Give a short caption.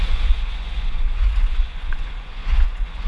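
Wind buffeting a helmet-mounted camera's microphone as a mountain bike speeds down a dirt trail.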